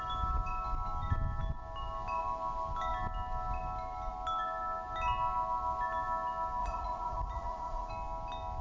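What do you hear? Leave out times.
Wind chimes ringing.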